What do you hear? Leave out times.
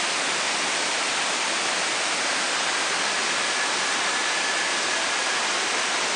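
Steady rush of a river's flowing water, an even hiss that does not change.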